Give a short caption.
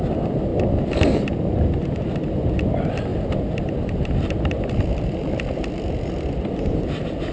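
Steady low rumbling noise from riding a fat bike through snow: wind on the microphone and the wide tyres rolling, with a few short sharp clicks.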